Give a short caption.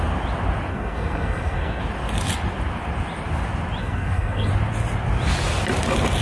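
Wind rumbling on the microphone in a forest, with a few faint short bird chirps.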